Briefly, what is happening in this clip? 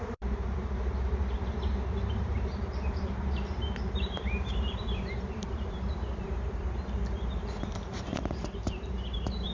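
Honeybee swarm in flight, thousands of bees buzzing in a steady drone: a colony swarming, flying out to find a new home.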